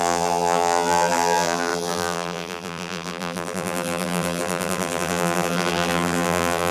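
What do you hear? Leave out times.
British Seagull Forty Plus single-cylinder two-stroke outboard motor running in a bin of water.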